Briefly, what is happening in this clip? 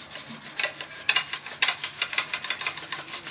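Hand-cranked rotary potato chips slicer: a peeled potato pressed into the hopper is shaved into thin chips by the turning disc's stainless-steel blades, a rapid rasping scrape. It comes in several bursts as each potato is fed through, with quieter gaps between them.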